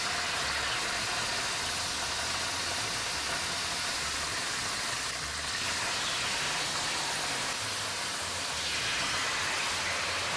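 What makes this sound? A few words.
frying meat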